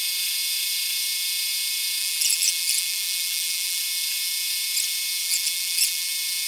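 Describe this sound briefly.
Milling machine end mill cutting a metal block: a steady high spindle whine, with brief squeals of the cutter in the cut a few times.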